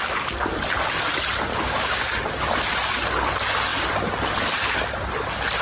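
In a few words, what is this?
water splashing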